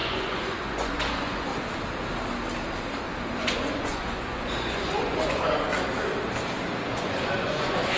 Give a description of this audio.
Walk through rather silent pathways, talk about the opening and that many yards will be closed then, a guide is talking about the new 'old town' as disneyland and the inhabitants of the city. Talking about the Hühnermarkt and Friedrich Stolze who reminds of Marx - another guide is talking about the Goethe-Haus, that is not original in a double sense and about Struwelpeter, the upcoming museum that reminds of this figure, that is 'coming back' to the 'old town', bells are tolling. Binaural recording.